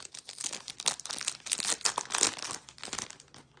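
Foil trading-card pack wrapper being torn open and crinkled by hand, a dense crackle that dies away about three and a half seconds in.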